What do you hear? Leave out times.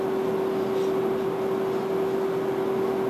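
A steady mid-pitched hum held over an even rushing noise, unchanging throughout.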